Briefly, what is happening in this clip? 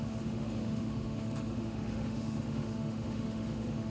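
A steady low hum runs throughout, with a few faint crunches of crackers being chewed.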